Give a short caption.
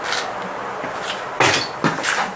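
Sharp knocks and clatters of a wooden door being handled, and footsteps as someone walks into a derelict building.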